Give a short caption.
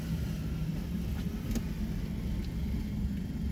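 Car engine and road noise heard from inside a moving car's cabin, the engine note rising and falling as the car speeds up and slows through the streets.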